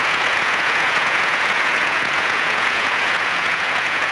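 A large concert audience applauding steadily, a dense wash of clapping that eases slightly near the end.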